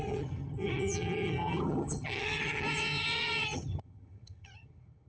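Otters giving long, drawn-out whining cries, several held notes in a row, which stop suddenly about four seconds in.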